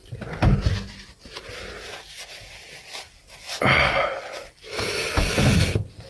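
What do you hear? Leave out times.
Heavy, wheezy breathing and sniffing from a man eating Carolina Reaper peppers, coming in separate blasts: his reaction to the chillies' burn.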